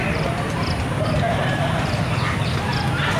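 Outdoor crowd ambience: a low murmur of distant voices, with a few faint, short high chirps of birds.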